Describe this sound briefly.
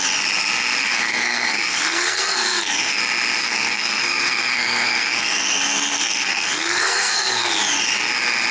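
7-inch abrasive cut-off saw with a 5-amp motor whining as its wheel grinds through a metal pipe fitting.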